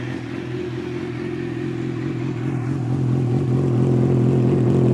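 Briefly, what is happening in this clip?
Yamaha R6 inline-four engine running through a replica M4 GP-style aftermarket muffler.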